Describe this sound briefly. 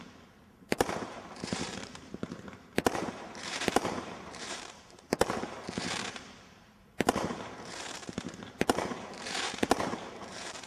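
Ninjas Power 19-shot combination roman candle barrage firing.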